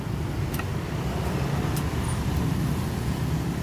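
Two sharp strikes of a machete chopping into a young green coconut, about a second apart, over the steady low rumble of road traffic close by.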